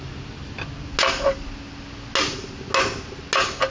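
Hammer blows on steel: four hard strikes a little over half a second to a second apart, each with a short metallic ring, and lighter taps between them. This is metal-on-metal hammering while a ball bearing is driven off a splined shaft in a differential housing.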